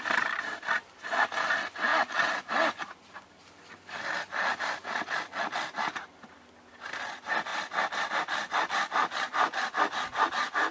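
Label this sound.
hand saw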